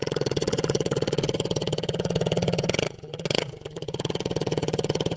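KTM 125 Duke's single-cylinder four-stroke engine idling steadily at even pitch, its fast exhaust pulses dipping briefly a little past halfway.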